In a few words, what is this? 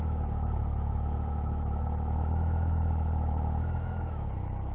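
motorcycle engine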